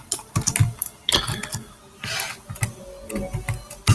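Computer keyboard keys being typed in irregular short runs of clicks, with one louder key click near the end.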